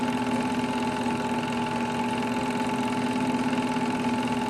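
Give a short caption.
Sears Tower home-movie projector running with film going through it.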